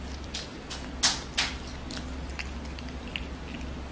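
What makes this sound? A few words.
cat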